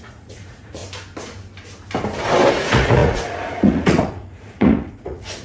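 White painted wooden bed ends of an IKEA Hemnes daybed being carried in, rubbing and scraping for about a second and a half, then knocking twice as they are set down on the floor, the second knock the loudest.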